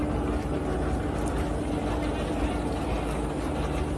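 A steady engine drone with a constant low hum over outdoor background noise.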